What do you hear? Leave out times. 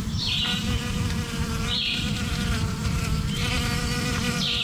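A flying insect buzzing steadily close by, its pitch wavering slightly, with four short high chirps over it.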